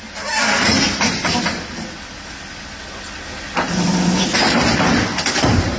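Outer section of an Airbus A330's wing giving way and crashing onto the apron. A sudden crack about three and a half seconds in is followed by loud metallic clattering, with heavy impacts near the end.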